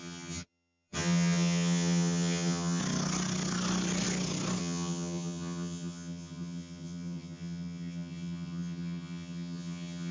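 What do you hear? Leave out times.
Engine of a motor vehicle running, a steady low hum with a wide rushing noise.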